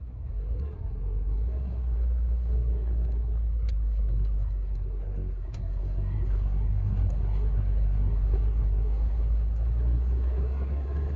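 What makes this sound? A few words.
truck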